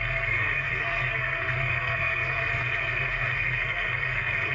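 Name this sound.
dragster engine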